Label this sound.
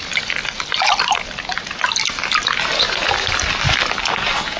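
water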